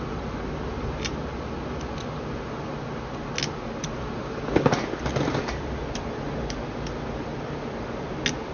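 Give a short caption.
Small, irregular metallic clicks and ticks of a hook pick working the pins inside an ASSA Abloy Maximum Plus lock cylinder, with a tension wrench held in the keyway.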